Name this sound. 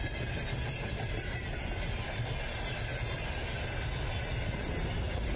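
freight train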